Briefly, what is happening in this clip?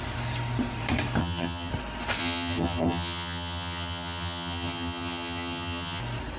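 Kitchen handling sounds.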